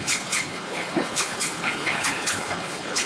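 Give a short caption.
Shiba Inu puppies yipping and barking in play.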